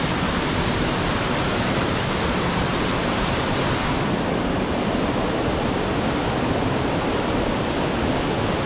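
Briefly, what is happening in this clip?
Waterfall on the Borovniščica stream pouring heavily, swollen by high water: a loud, steady rush of falling water.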